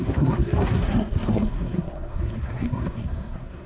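Wind rumbling on the microphone of a camera on a kayak's bow over open water, with faint talk in the first second and a half.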